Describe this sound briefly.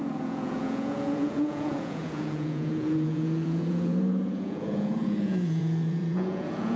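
Ferrari FF's 6.3-litre V12 revving up and dropping back several times, its exhaust note rising and falling.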